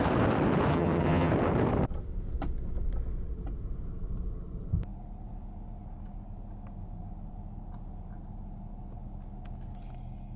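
Loud rush of wind buffeting the microphone over roaring floodwater at the falls, cut off abruptly about one and a half seconds in. Then a much quieter, steady low vehicle rumble with a faint hum.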